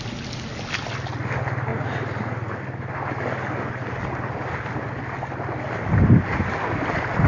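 Heavy rain falling, then after a cut, water sloshing as someone wades through shallow floodwater, with wind on the microphone and a steady low hum. Two louder wind gusts near the end.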